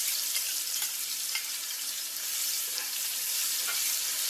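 Ginger-garlic paste sizzling steadily in hot mustard oil in a kadai as it is stirred with a steel spoon. The spoon makes a few light clicks against the pan.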